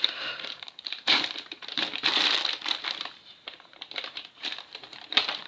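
Thin clear plastic bag crinkling in irregular bursts as the wrapped parts of a PVC figure are handled and unwrapped, busiest a little over half a second in.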